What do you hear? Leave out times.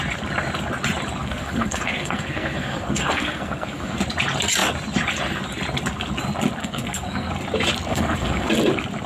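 Spatula turning cooked polao rice in a pot.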